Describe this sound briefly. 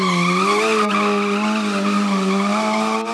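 Streetfighter stunt motorcycle's engine revving up and down over and over, with long tyre squeals as the tyre slides on the asphalt during the stunts.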